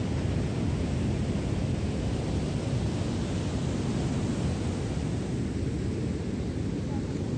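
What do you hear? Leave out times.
Ocean surf breaking and washing up a sandy beach, heard as a steady low noise, mixed with wind buffeting the microphone.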